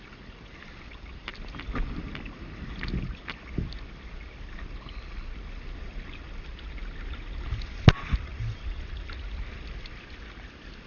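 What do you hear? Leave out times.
Kayak paddle strokes in a shallow, rocky creek.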